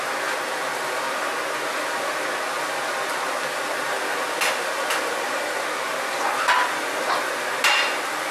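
Steady roar of a commercial gas wok range, with cauliflower and carrots blanching in a wok of steaming water. In the second half, several sharp metal clanks as a metal utensil knocks against the steel woks.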